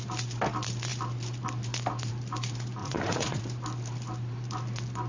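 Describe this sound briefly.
Scattered clinks and knocks of chainsaw chains being handled at the workbench, swapping a freshly sharpened chain for the next one, over a steady low hum.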